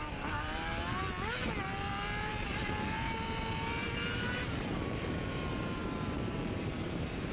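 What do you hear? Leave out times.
Yamaha YZF-R6 inline-four engine pulling hard through the gears.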